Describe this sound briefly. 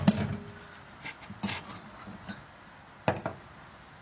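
Kitchen clatter: irregular knocks, taps and scrapes of pots, lids and utensils being handled.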